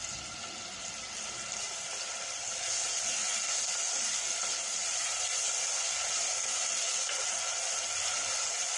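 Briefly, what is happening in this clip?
Chopped onion frying in hot oil with cumin and mustard seeds: a steady sizzle.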